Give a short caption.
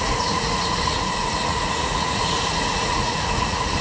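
Electric go-kart motor whining under way. Its pitch rises and falls as the kart speeds up and slows through the corners, over a steady rush of track noise.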